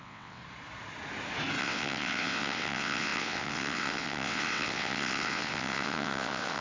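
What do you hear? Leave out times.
Double-deck regional passenger train running past across a level crossing.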